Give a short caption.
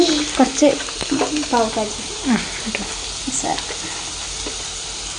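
Chopped onion and green capsicum sizzling in oil in a nonstick frying pan, a steady hiss.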